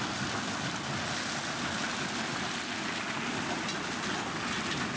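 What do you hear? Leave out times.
Steady outdoor background hiss with no distinct engine note or other single event.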